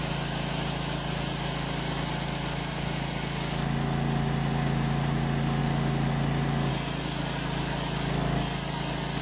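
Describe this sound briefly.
ICS 823 hydraulic chainsaw with a diamond chain, water-fed, cutting through a concrete block: a loud, steady grinding.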